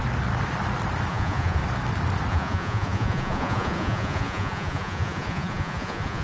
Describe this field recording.
High Street, In the car park two cars sit, with their engines running, I carry on into the park, Stand under my umbrella, a light sleet falling, Blackbirds chase, on the far side of the grass